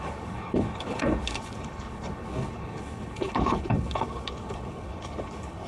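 A handful of light knocks and metal clinks as the old rear shock absorber and parts are handled. The loudest come about a second in and in a quick cluster around three and a half to four seconds.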